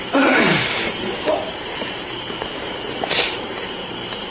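Crickets trilling faintly and steadily in the background, with a short falling sound about half a second in and a brief hiss a little later.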